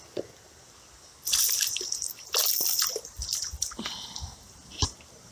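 A small hooked smallmouth bass splashing at the water's surface as it is reeled in on an ultralight spinning rod, in two short bursts of splashing, then a few single sharp sounds.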